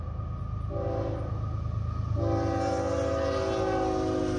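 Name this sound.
freight train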